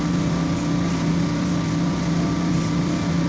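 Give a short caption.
A small engine running steadily at a constant speed, a continuous even drone.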